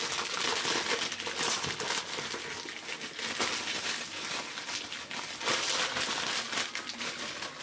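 Bubble wrap crinkling and crackling as hands unwrap a metal intake pipe from it, with irregular sharper crackles throughout.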